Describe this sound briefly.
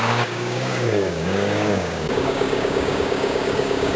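Off-road competition 4x4's engine revved hard in repeated surges.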